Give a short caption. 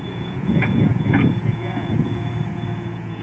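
Hyundai 1400W-7 wheeled excavator working: its engine runs under load while a warning alarm beeps rapidly and regularly at a high pitch.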